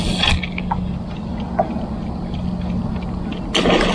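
A steady low hum under faint clicks and rustles from a spinning reel being worked while a topwater lure is fished, with a brief louder burst near the start and another near the end.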